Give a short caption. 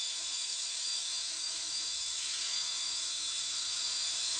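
T-Rex radio-controlled model helicopter lifting off and flying, its motor and spinning rotor blades making a steady high-pitched whine.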